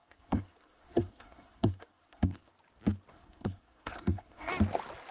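Kayak paddle strokes in the water: a steady rhythm of short splashing dips, a little under two a second, each with a low thud. Near the end a brighter wash and a wavering higher sound come in over the strokes.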